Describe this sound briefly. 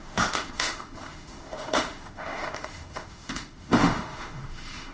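A cardboard box of hockey cards being opened and the cards handled.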